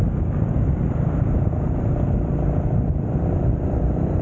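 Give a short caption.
Royal Enfield Meteor 350's single-cylinder engine running at a steady cruising speed, mixed with wind rush on the microphone as the bike rides along.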